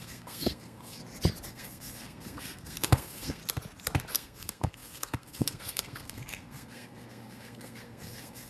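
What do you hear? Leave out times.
Hand work on a glued carpet seam: the pile is rubbed and pressed down by hand and with a small hand seam roller, giving a scratchy rubbing with many irregular sharp clicks and taps.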